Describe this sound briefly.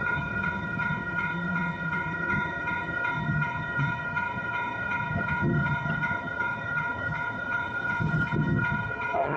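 Level-crossing warning bell ringing with a steady pulse.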